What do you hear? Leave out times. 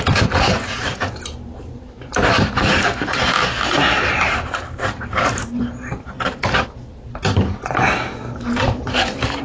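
Close-up eating sounds: chewing and wet mouth noises from loco moco in gravy, mixed with irregular clicks and scrapes of a fork and knife against a foam takeout box.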